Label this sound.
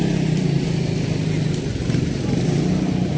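vehicle engine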